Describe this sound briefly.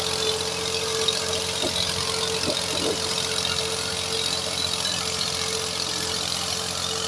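Massey Ferguson 240 tractor's three-cylinder diesel engine running at a steady pitch as it pulls a laser land-levelling blade through loose soil.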